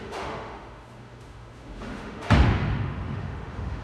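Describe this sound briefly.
Bowling alley sounds: bowling balls thudding onto the lane and pins clattering, with voices in the background.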